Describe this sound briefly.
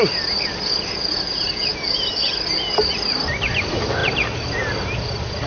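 An insect trilling steadily at a high pitch, with scattered faint bird chirps.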